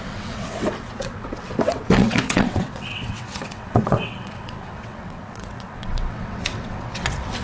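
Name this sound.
plastic wrap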